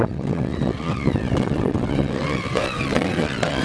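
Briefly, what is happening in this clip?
Trials motorcycle engine revving up and down while riding a section.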